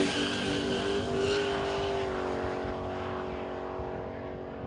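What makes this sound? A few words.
truck engine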